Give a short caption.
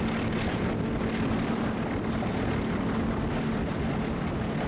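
Pair of BR Class 14 diesel-hydraulic locomotives working under power, their turbocharged Paxman Ventura engines running steadily with a high whistle, heard from an open cab window with wind and track noise.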